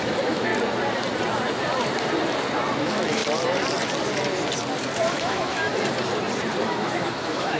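Crowd chatter in stadium stands: many voices talking at once, with one sharp crack a little over halfway through.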